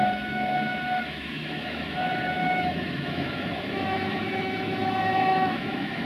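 Locomotive horn of an approaching Romanian 060-EA (LE5100) electric locomotive sounding three times: a blast of about a second, a short one, then a longer one of nearly two seconds on a different note. A low rumble from the train runs underneath.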